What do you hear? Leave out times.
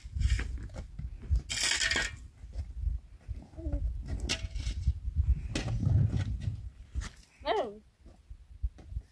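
A shovel scraping and digging into dry, stony soil.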